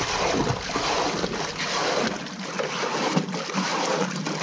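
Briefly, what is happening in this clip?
Water splashing and churning at the surface around a scuba diver cleaning a boat hull, a busy, uneven run of splashes.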